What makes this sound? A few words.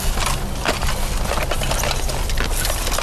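crackling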